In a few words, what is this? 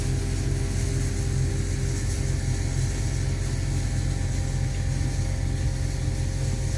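machine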